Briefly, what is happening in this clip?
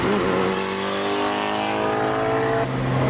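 Turbocharged sports car engine pulling hard under acceleration.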